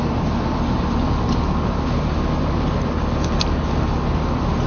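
A steady low mechanical hum, with a few faint light clicks from fish and knife being handled on the table.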